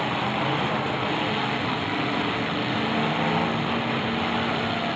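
Several demolition derby cars' engines running and revving together, a loud, dense mechanical din. A steady engine drone comes up about halfway through.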